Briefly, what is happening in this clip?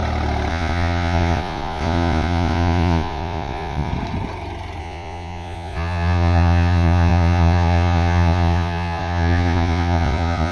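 Swaraj 834 XM tractor's three-cylinder diesel engine working hard to pull a fully loaded trolley of about 70 sacks, its engine speed rising and falling.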